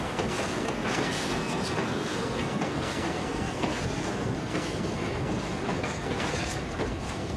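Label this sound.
steam train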